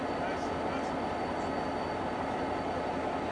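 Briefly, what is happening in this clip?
Diesel locomotive idling loudly and steadily close by.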